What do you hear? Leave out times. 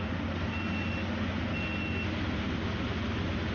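Tracked skid steer running at a distance, its engine a steady low drone.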